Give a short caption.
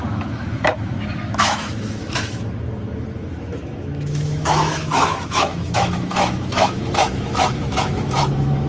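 Hand work filling steel tile moulds with a red stone-chip mix.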